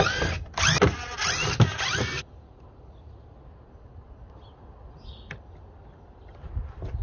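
Cordless power driver whirring in two bursts, a short one and then a longer one of about a second and a half, its pitch sliding up and down as it backs out the screws of a console mount. After that come only a few faint clicks of a hand screwdriver.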